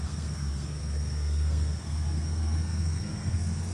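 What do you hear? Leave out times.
Outdoor background dominated by a steady low engine-like rumble that swells and eases, with a few faint high chirps now and then.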